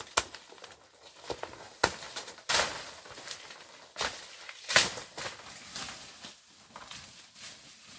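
Large forest leaves being picked by hand: foliage rustling, with irregular sharp snaps and cracks of stems breaking, the loudest a little past four and a half seconds in.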